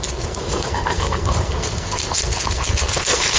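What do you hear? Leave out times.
Dry fallen leaves rustling and crunching under footsteps and paws.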